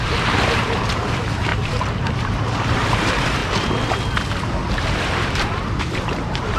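Beach ambience: surf on the shore and wind on the microphone, steady throughout, with faint distant voices.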